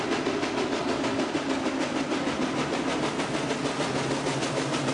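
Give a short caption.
Ex-Canadian Pacific steam locomotive and its open-air passenger cars passing close by, wheels clicking over the rail joints in a fast, even rhythm.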